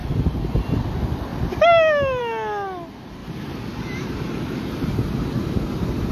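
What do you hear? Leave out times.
Wind buffeting the microphone over breaking surf.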